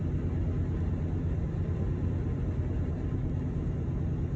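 Semi-truck's diesel engine and road noise droning steadily inside the cab while driving at speed.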